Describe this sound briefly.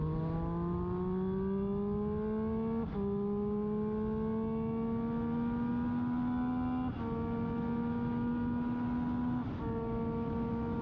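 Triumph Speed Triple 1200RS three-cylinder engine accelerating through the gears.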